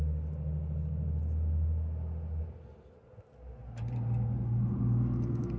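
Steady low hum of an idling truck engine. It fades out for about a second midway and comes back at a slightly higher pitch, with light clicks from tape and wires being handled over it.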